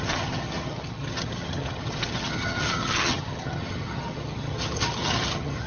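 Groceries in a plastic-wrapped bundle being handled in a metal supermarket trolley: a sharp click, then noisy rustles of plastic packaging, the loudest about two and a half seconds in and another about four and a half seconds in, over a steady low hum.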